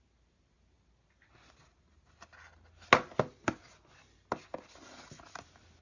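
A cardboard retail box being handled on a wooden table: a string of sharp taps and knocks, the loudest about two and a half seconds in, with light rustling between them.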